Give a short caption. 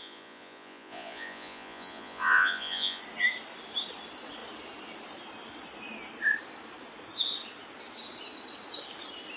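Songbirds chirping and singing in rapid high trills, several phrases overlapping, with a few short pauses.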